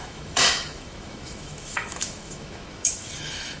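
Tarot cards handled on a wooden table: a sharp tap about half a second in as a card or the deck is set down, then a few light clicks.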